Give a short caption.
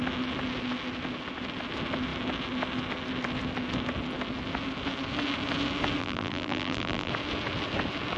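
Steady wind rush and road noise from a camera moving along at running pace, under a low steady hum that drifts slightly up and down in pitch, as from a motor.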